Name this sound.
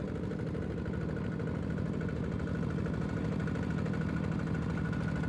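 walking tractor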